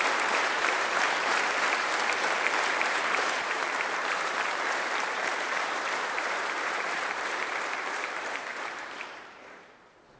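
Concert audience applauding, dense steady clapping that dies away about nine and a half seconds in.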